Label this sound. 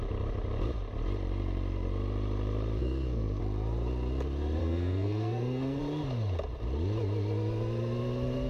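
motorcycle engine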